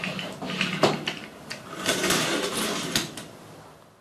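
Hot Wheels die-cast toy cars being handled on a tabletop: sharp clacks as they are picked up and set down, with a stretch of wheels rolling and rattling over the table in between.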